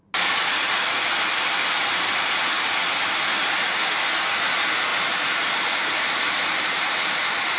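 Pressure cooker's weight valve venting steam in a steady, loud hiss that starts suddenly about half a second in. This is the cooker's second 'whistle', the count that marks the toor dal as cooked.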